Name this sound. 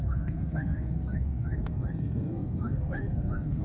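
animal calls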